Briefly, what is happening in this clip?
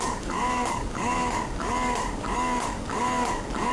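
Youha wearable breast pump's motor running its suction cycle.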